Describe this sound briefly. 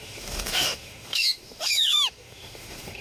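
Indian ringneck parakeets calling.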